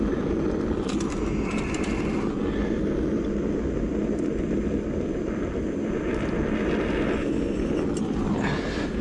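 Handheld butane kitchen torch burning steadily, a continuous low rushing flame noise, while it heats a brass burner seam for soldering. A sharp click near the end.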